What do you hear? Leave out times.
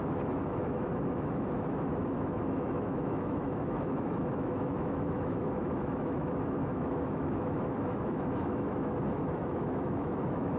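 Steady in-flight cabin noise of an Airbus A320 airliner: the even rush and drone of the jet engine and airflow, with a steady low hum running through it.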